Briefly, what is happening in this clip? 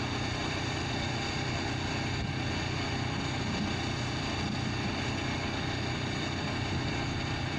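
Small gasoline engine running steadily at one constant speed.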